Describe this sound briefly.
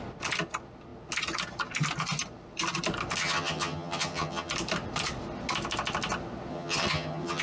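Fast typing on an EagleTec KG010 mechanical keyboard with clicky Outemu Blue switches (Cherry MX Blue clones): a sharp click with each keystroke, coming in quick runs broken by short pauses.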